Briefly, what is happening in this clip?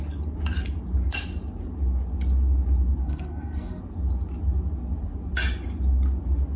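Spoon and fork clinking and scraping on a dinner plate and dishes during a meal.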